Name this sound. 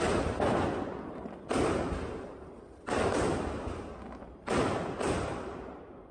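fireworks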